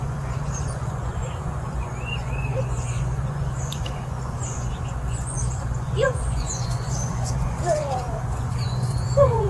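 Outdoor ambience: a steady low hum with birds chirping high in the background, and a few short sliding calls in the second half.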